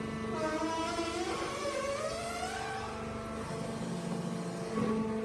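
Hydraulic wood-chip baling press running with a steady motor-and-pump hum. A whine rises in pitch over a couple of seconds starting about half a second in, and the hum drops lower for a while near the end.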